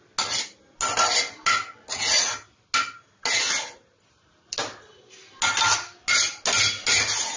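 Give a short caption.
Metal spoon scraping and knocking against a metal pan, a long run of short strokes in bursts, as thick tomato sauce is scooped out into a bowl.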